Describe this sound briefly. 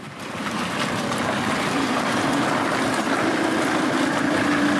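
Gusty wind blowing on the microphone.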